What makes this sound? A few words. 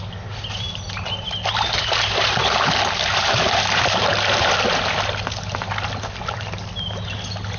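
water splashing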